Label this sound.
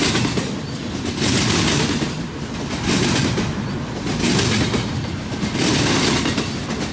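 freight train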